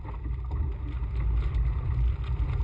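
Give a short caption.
Wind rumbling over the microphone on the foredeck of a Laser 2000 sailing dinghy in a strong, gusty breeze, with water rushing and splashing along the hull. The loudness swells and drops with the gusts.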